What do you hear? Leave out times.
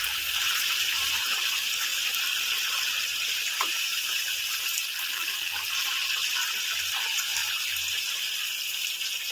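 Raw kepok banana slices deep-frying in a wok of hot oil, a steady loud sizzle that slowly grows quieter.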